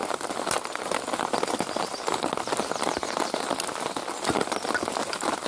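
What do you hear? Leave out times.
A Silky Zubat pruning saw cutting through a log in quick, even strokes.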